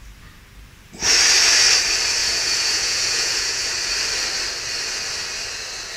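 A long, hissing exhalation, breathed out hard about half a second in, loudest at the start and then tapering off over about five seconds.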